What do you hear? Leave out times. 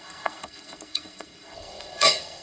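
Small screws being driven with a yellow-handled torque screwdriver, its bit and the screws giving light scratchy clicks.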